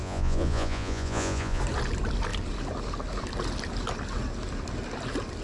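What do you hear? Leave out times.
Wind buffeting the microphone with a low, gusting rumble, over a few short splashes and knocks of a plastic paddle being stroked through the water beside a small boat.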